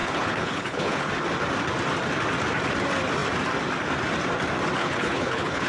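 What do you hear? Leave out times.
Hail and heavy rain pelting the wet concrete ground and walls: a loud, dense, steady hiss of many small impacts.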